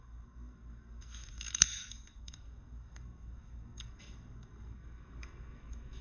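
Small clicks and taps from handling a fishing rod tip and a small brush, with a short rustle and one sharp click about one and a half seconds in, over a steady low pulsing hum.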